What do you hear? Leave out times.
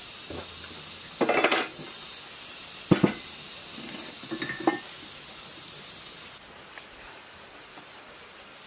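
Parts of a small water-turbine generator knocking and clinking together as it is reassembled: scattered taps and clinks.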